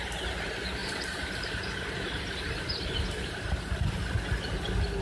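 Outdoor background: faint, scattered bird chirps over a steady low rumble and a faint even hum.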